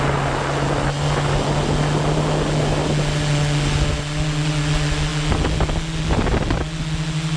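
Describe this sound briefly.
Quadcopter drone's motors and propellers running with a steady, pitched hum, picked up by the drone-mounted camera. Gusts of wind noise rush over it a few times.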